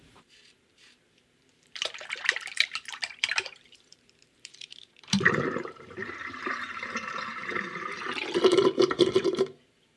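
A short crackling rustle, then about halfway in a toilet flushes: a sudden loud rush of water that runs about four seconds and cuts off.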